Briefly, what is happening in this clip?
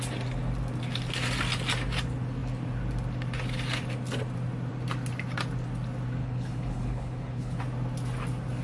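Aluminium foil crinkling and rustling in scattered short bursts as a foil pack is pulled open on a metal baking pan, over a steady low hum.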